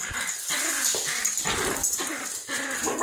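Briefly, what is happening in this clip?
Small dogs barking and yipping again and again during a rope-toy tug-of-war. Many sharp clicks of claws scrabble on a tile floor.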